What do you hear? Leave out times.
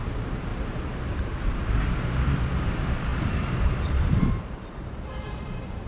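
Road traffic noise.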